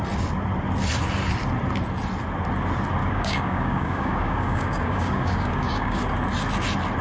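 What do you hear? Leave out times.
Kitchen knife cutting through watermelon and touching down on a wooden cutting board: soft slicing and scraping with a few short sharp strokes, over a low steady hum.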